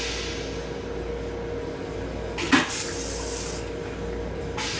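Stainless-steel toilet in an M7 railcar restroom flushing: a hiss of rinse water spraying into the bowl, a sudden loud clunk a little past the middle followed by about a second of rushing water, then another hiss of rinse water near the end. A steady train hum runs underneath.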